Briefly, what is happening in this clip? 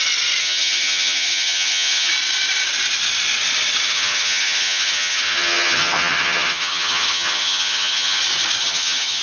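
Battery-powered TrackMaster Hiro toy engine running on plastic track: its small motor and gearbox whirring and clattering steadily.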